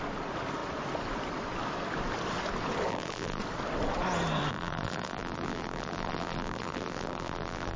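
The South Platte River rushing steadily in Cheesman Canyon, running slightly high. About two and a half seconds in there is a brief louder whoosh, and soon after a short low hum.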